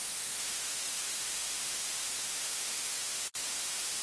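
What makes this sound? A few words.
TV static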